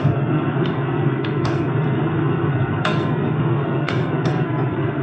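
A spoon clinks sharply against a glass bowl several times while stirring dark chocolate and cream over a pot on the stove, above a steady hiss from the stove. The hiss cuts off suddenly near the end.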